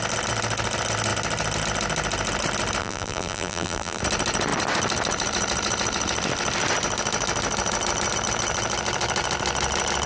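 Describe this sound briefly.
Two Solar 1 model Stirling hot-air engines running on their burners, a fast, steady mechanical clatter from their pistons, linkages and flywheels.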